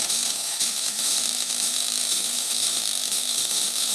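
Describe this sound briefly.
Small cheap speaker driver overdriven by an amplifier, giving a steady crackling, rattling buzz instead of clean sound, as it is pushed hard enough to blow it.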